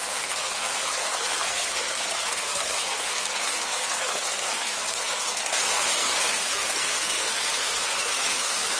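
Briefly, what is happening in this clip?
Small forest brook flowing over stones.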